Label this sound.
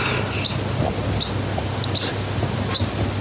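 bird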